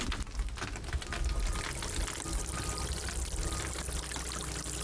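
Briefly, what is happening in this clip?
Water trickling and dripping from a steam locomotive's pipes, with crackling from a freshly lit wood fire in the firebox and a steady low hum underneath.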